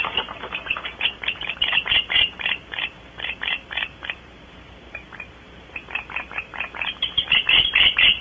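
An animal calling in a rapid series of short chirps, about four or five a second, in two bouts with a brief pause around the middle; the second bout is louder.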